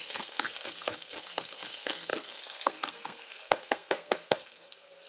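Fork beating eggs in a plastic container, clicking against its sides about four times a second, with a few louder taps toward the end. Cubed potatoes sizzle steadily in butter in a pan underneath.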